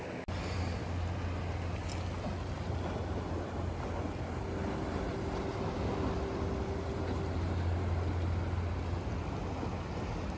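Wind rumbling on the microphone over water sloshing against an inflatable boat, after a brief dropout less than half a second in. A faint steady tone comes in about four and a half seconds in and lasts about three seconds.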